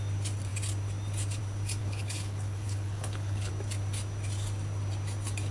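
Kitchen knife paring the skin off a raw potato held in the hand: a string of short, faint scraping strokes, a few a second, over a steady low hum.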